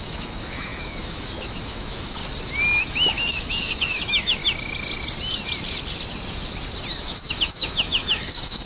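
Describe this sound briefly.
Wild birds calling faintly: repeated quick runs of high chirps and trills, with a few short rising-and-falling whistles.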